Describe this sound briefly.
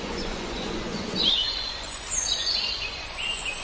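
Small birds chirping and trilling again and again over a steady background hiss.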